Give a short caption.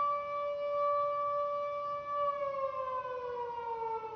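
A siren sounding loud and long.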